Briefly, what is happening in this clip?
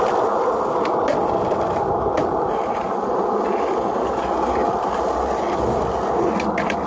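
Skateboard wheels rolling on a concrete path in a continuous rumble, with sharp clacks scattered throughout as the board's tail pops and the board lands and hits the concrete ledges.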